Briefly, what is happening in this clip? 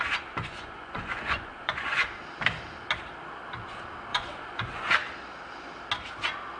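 Steel trowel scraping across a panel as Venetian plaster is spread in a thin coat.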